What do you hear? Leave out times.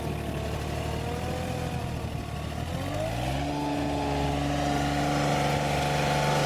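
John Deere 3215B fairway mower's Yanmar 3TNE82A three-cylinder diesel engine running as the mower drives off.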